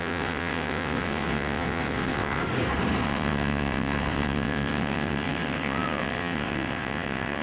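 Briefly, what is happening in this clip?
Roadside traffic noise from a queue of cars and trucks.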